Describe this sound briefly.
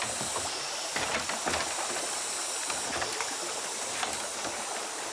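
Stream water rushing steadily, with a few irregular knocks and clicks over it.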